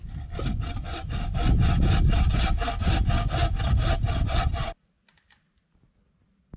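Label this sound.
saw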